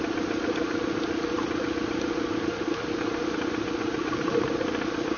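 Underwater sound picked up by a camera in its housing: a steady, finely pulsing low drone runs through nearly the whole stretch over a hiss, with scattered faint clicks.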